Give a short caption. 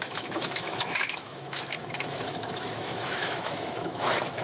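Lobster pots being hauled aboard and handled on a small open boat: scattered knocks and rattles of the netted pot frames against the hull, over steady wind and sea noise.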